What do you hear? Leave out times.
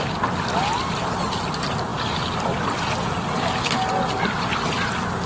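Small skiff being rowed: a steady wash of water and wind, with a few light knocks.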